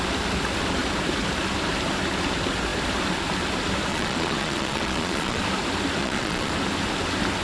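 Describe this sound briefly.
Water pouring down a small rocky cascade into a pond, a steady splashing rush, with a few faint short chirps.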